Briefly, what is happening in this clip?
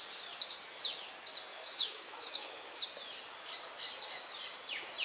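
Background chirping of small birds: clusters of quick falling chirps over a steady high-pitched insect drone that shifts slightly in pitch now and then.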